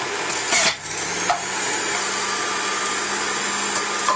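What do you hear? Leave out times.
Moulinex centrifugal juicer running loud and steady while shredding carrots, a constant motor hum under a coarse grinding noise. The hum sags and wavers in pitch several times as the motor is loaded by carrots being pushed onto the grater disc, with a few short knocks.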